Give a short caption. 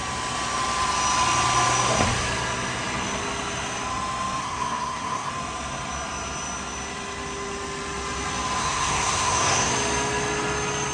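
Battery-powered Walkera Lama 400 radio-controlled helicopter in flight: a steady electric motor and rotor whine whose pitch wavers as it maneuvers.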